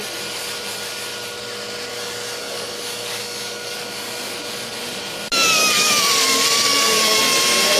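Steady hiss of a paint spray gun's compressed air. About five seconds in, a much louder grinder takes over with a high whine whose pitch sags slightly as it bites into metal.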